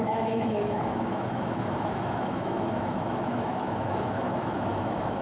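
Steady background noise: an even hiss with a thin, high, steady whine.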